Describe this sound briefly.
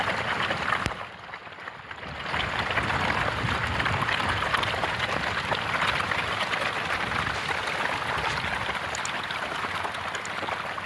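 Hundreds of farmed catfish thrashing and splashing at the water's surface in a feeding frenzy. The result is a dense, steady, rain-like churning of water.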